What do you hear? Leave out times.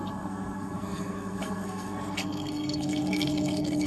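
Steady electric hum of a Grainfather all-in-one brewing system's recirculation pump during the mash, with faint trickling of wort and a few light scrapes of the stirring paddle.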